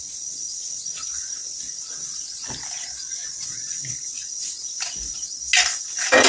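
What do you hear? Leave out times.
Light clinks and knocks of an aluminium saucepan and ceramic cups as tea is poured into the cups.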